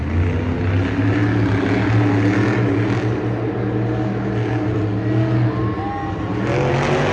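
Grave Digger monster truck's supercharged V8 revving hard as it drives over dirt jumps, the engine pitch rising and falling with the throttle. A brief louder surge comes about seven seconds in.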